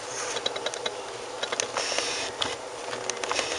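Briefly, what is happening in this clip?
Scottish terrier puppies shifting about on a fleece blanket close to the camera: soft rustling with scattered small clicks and taps, over a faint steady hum.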